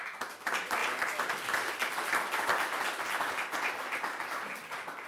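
Audience applauding, many hands clapping at once, tapering off near the end.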